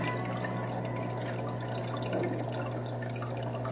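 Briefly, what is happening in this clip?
Aquarium filter running: a steady trickle and splash of water over a constant low hum.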